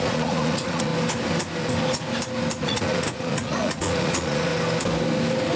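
Repeated hammer blows on a steel trunnion shaft and its sleeve, sharp metallic strikes at an irregular pace of about three a second. A steady machine hum runs underneath.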